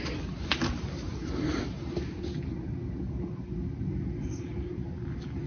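A low steady rumble with a few faint clicks.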